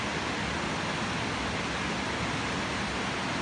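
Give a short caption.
Steady rushing of a whitewater river rapid, an even roar of water with no breaks.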